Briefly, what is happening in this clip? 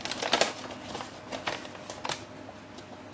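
Plastic packet of ground ginger crinkling and clicking as it is picked up and opened.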